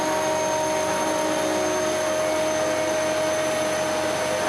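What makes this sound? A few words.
railway crane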